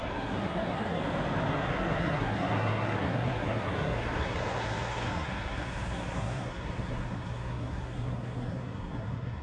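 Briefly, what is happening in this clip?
Steady vehicle and traffic noise.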